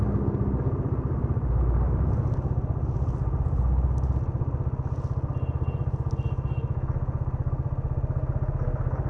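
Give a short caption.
Motorcycle engine idling steadily, with traffic passing through the intersection in front of it.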